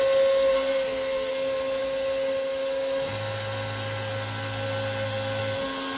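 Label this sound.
CNC router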